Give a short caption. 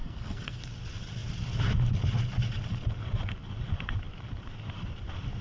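Mountain bike rolling over a rough dirt trail.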